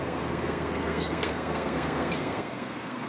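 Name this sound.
vehicle engine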